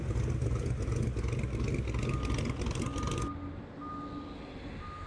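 A vehicle engine idling with a deep, loud rumble that cuts off abruptly a little past halfway. A reversing beeper sounds from about one and a half seconds in, with half-second beeps about once a second.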